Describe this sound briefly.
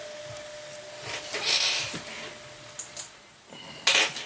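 Small clicks, taps and rustles from an opened Sony Xperia M4 Aqua and tools being handled on a work mat during disassembly.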